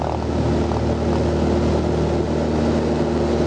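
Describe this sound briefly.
Cessna 172's piston engine and propeller at full power, heard from inside the cockpit: a loud, steady drone through the takeoff roll and climb-out.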